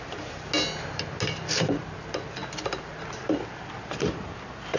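Windscreen wiper blade and arm on a Ford BA Falcon: a handful of short, sharp clicks and taps at uneven intervals.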